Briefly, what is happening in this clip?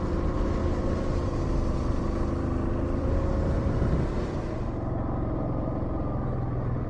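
Yamaha Grizzly 700 ATV's single-cylinder four-stroke engine running while riding, its pitch rising and falling with the throttle.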